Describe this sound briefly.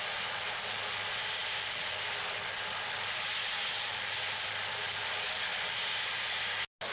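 Twin-turbine Super Puma helicopter running on the ground with its rotors turning: a loud, steady turbine whine and rotor noise over a low hum.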